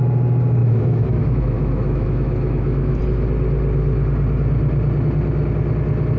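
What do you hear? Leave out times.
Solaris city bus heard from inside while driving.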